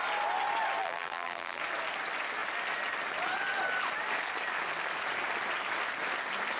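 Audience applauding steadily after a dance performance, with a few voices calling out over the clapping.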